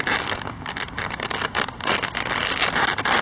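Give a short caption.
Wind buffeting a camera's microphone, a rough, crackling rush that swells and drops unevenly.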